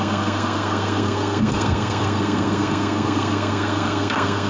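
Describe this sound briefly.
Hand hacksaw cutting through a brass fitting held in a lathe chuck.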